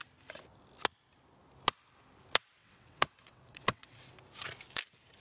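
Small hatchet splitting kindling on a wooden chopping block: a run of sharp chops, about one every two-thirds of a second. A few lighter cracks come near the end.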